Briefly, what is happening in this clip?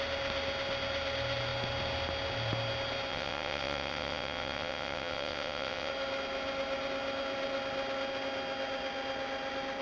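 A 12-volt cordless drill spinning a vacuum-cleaner impeller in a homemade G-scale rotary snowplow, running with a steady whine as it throws snow.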